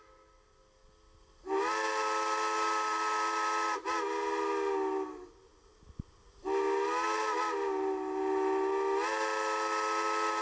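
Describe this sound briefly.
Steam whistles on a stand fed with steam from a steam locomotive, sounding a chord of several notes with steam hiss.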